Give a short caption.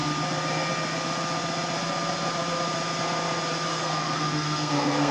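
Homemade 3D printer running a print.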